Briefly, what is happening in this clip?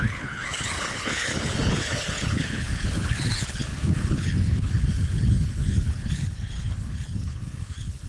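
Brushless Traxxas E-Maxx RC truck's twin electric motors whining, the pitch rising and falling with the throttle as the studded tyres churn through deep snow, over a low rumble.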